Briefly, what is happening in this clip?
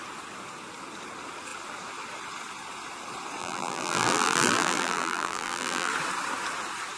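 Small ocean waves breaking and washing up the shore.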